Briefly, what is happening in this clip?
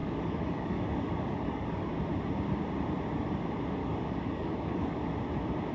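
Steady rushing noise inside the cabin of a car sitting at a red light, unchanging throughout.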